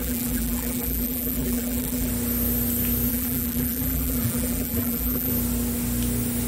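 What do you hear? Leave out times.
A faint steady hum on one low pitch, with a few faint clicks at scattered moments.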